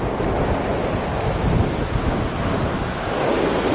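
Sea waves surging and washing over a rock ledge, with wind on the microphone.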